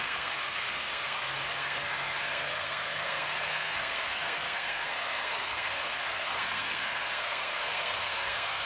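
Handheld plasma cutter cutting steel brackets off a rear axle housing: a loud, steady hiss of the arc and air jet without a break. A faint low hum underneath fades about three and a half seconds in.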